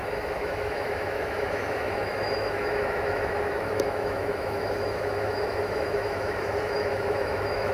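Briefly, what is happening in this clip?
040-EC electric locomotive moving slowly with a freight train of tank wagons: a steady electric hum with a high whine over rumbling wheel-on-rail noise, growing slowly louder.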